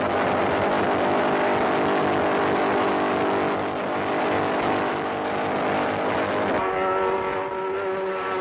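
Racing motorcycle engine running flat out at high revs, its pitch held steady, with an abrupt change in tone about six and a half seconds in.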